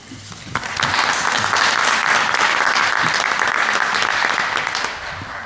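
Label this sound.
applause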